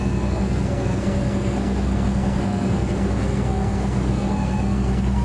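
Train at a station, its engine giving a steady low drone over a constant rumble.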